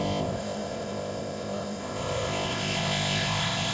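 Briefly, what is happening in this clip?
ScanEagle drone's small engine being turned over and run with a handheld electric starter pressed to the propeller hub: a steady, pitched motor drone that shifts in pitch.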